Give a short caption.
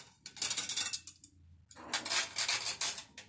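Clear glass plates and ceramic bowls clinking as they are lifted off a stack and set down on a glass tabletop.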